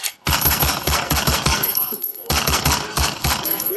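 Two rapid runs of loud, evenly spaced thumps, about seven a second, sounding like machine-gun fire. The first run starts about half a second in; the second follows a short break a little past two seconds.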